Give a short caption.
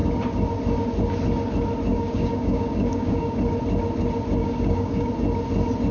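Potter's wheel spinning: a steady whine over a fast, even rhythmic rumble, with a few faint clicks.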